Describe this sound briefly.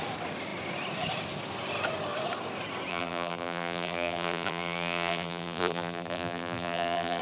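Electric motor of a Traxxas Slash RC short-course truck whining as it laps a dirt track, the pitch rising and falling with the throttle, with occasional sharp knocks.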